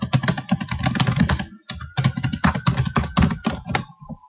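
Typing on a computer keyboard: a quick run of keystrokes with a short pause about two seconds in, stopping shortly before the end.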